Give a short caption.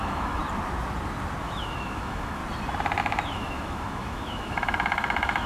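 Male downy woodpecker drumming on a wooden utility pole.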